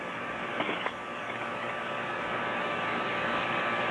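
Steady hiss of propane gas flames from a torch and burner heating the aluminum part, with one short knock about a second in.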